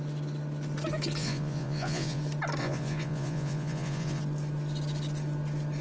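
A dog whines briefly, about a second in and again at about two and a half seconds, the second whine rising steeply in pitch. Under it a kitchen knife slices a raw fish fillet on a plastic cutting board with a few soft clicks, over a steady low hum.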